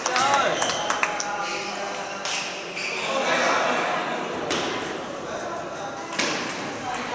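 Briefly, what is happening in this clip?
Table tennis balls clicking off bats and tables, many short sharp hits from several games at once, mixed with people's voices.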